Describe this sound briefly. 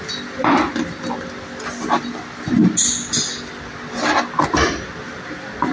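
Dogs barking in irregular bursts in a shelter kennel.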